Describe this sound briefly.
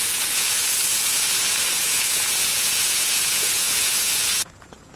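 Steak sizzling in a cast-iron skillet.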